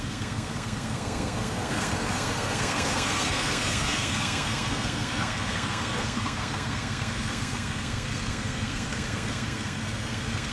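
Steady rush of road traffic outside, swelling as a vehicle passes about two and a half to four and a half seconds in, over a low steady hum.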